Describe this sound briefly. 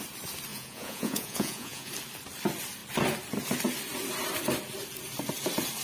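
Plastic bubble wrap rustling and crinkling as it is pulled off a plastic RC car remote control.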